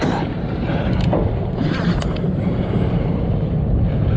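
Steady low rumble of a boat at sea with wind on the microphone. A sharp knock comes about a quarter second in, followed by a few fainter clicks from handling the rod and reel.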